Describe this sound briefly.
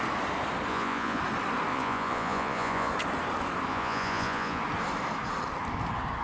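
Steady road traffic noise with cars passing along a main road.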